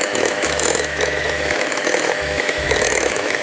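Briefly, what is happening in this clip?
Electric mixer running steadily, its motor giving a high whine as it beats cake batter in a bowl.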